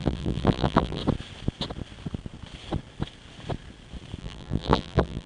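Wind noise and rustling from grass brushing against a moving camera's microphone, with irregular knocks from the camera being jostled.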